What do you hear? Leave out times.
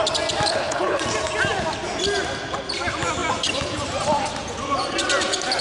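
Basketball practice sounds on a gym floor: basketballs bouncing on hardwood in irregular knocks, with indistinct voices of players and coaches calling out over them.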